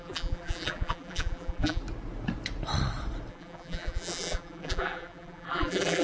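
Close-miked eating sounds: a run of sharp chewing and utensil clicks, then chopsticks and a spoon scooping saucy food from a serving bowl, with a louder, noisy burst near the end as a spoonful goes into the mouth.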